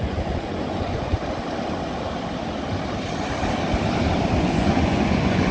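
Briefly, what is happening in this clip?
A colony of female and young northern elephant seals grunting and belching together, a dense rough rumble mixed with surf and wind on the microphone.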